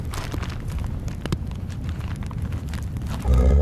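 Food packet being handled and opened, crinkling with many small crackles. Near the end a louder low humming sound with a steady pitch comes in.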